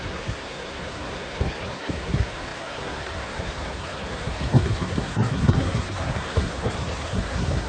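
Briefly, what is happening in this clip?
Water pouring over a small stone weir at the outflow of a clear spring pool.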